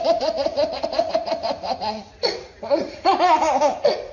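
Baby laughing hard in a long run of quick, high-pitched chuckles. There is a short break about two seconds in, then he laughs again in two shorter runs.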